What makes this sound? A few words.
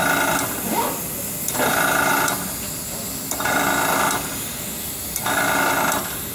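air compressor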